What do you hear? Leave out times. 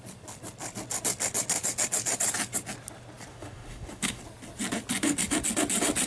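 A worn hacksaw blade, worked by hand, saws at the metal pin of a clothing security tag. It comes in four bursts of fast back-and-forth strokes, with short pauses between them. The dull blade makes little headway on the hard pin.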